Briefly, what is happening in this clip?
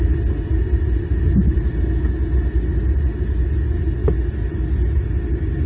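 Steady low rumble of outdoor background noise.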